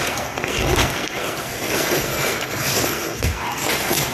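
Footsteps and rustling of leaves and branches as someone pushes through dense forest undergrowth, with a few sharp snaps of twigs.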